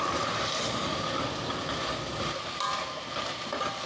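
Chopped okra sizzling in a pot on the stove as it is stirred, with a couple of light knocks of the spoon against the pot in the second half.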